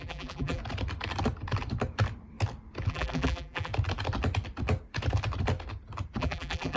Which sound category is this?
Sound effects > Other mechanisms, engines, machines